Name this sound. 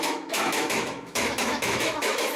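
stick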